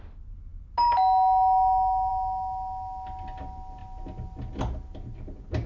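Doorbell chime sounding a two-note ding-dong, a higher note then a lower one, about one seconds in, ringing and slowly fading over about four seconds. A few soft thuds and clicks follow near the end.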